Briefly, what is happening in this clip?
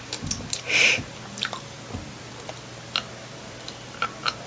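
Mouth noises of someone sucking on a hard-candy lollipop: small clicks of the candy against the teeth and lips.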